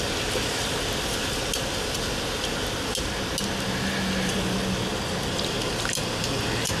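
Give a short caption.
Metal tongs clinking and scraping against an aluminium pot as pieces of pork are turned in simmering sauce, over a steady background hiss.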